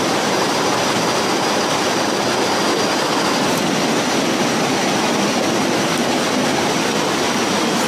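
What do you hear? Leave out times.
Steady rush of a flowing stream.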